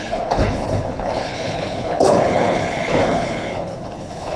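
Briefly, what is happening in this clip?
Metal rattling and knocking from a firefighter in breathing apparatus crawling through a wire-mesh cage training course.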